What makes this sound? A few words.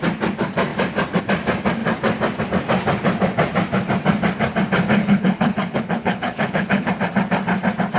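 steam train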